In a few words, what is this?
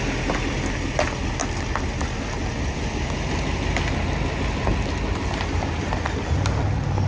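truck engine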